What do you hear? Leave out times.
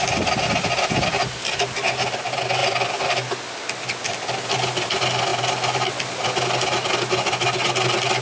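Hand file rasping in quick repeated strokes across a metal airsoft AEG inner barrel held in a small vise, filing away the thin bridge over the hop-up window cutout.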